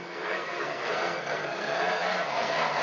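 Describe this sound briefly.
Two giant-scale RC aerobatic planes' 120cc Desert Aircraft twin-cylinder two-stroke gasoline engines, throttling up and down through aerobatic manoeuvres so the pitch keeps wavering.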